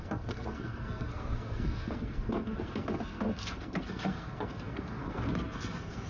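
Irregular knocks, taps and slaps as a redfish is worked out of a landing net and held down on a boat deck, over a steady low rumble.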